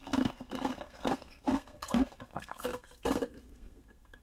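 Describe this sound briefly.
Close-miked eating of sundae, Korean blood sausage: wet chewing, smacking and swallowing in a busy run of quick clicks, with clinks of dishes.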